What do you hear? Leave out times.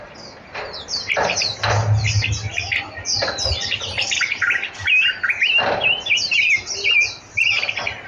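Several caged songbirds chirping and singing at once, many quick high notes overlapping.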